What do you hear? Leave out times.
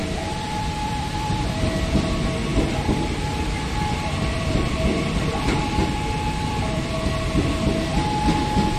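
A passenger train passing close by, its wheels rumbling on the rails.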